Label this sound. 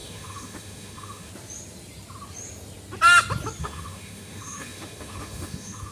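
goat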